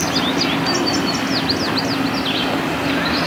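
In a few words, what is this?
bird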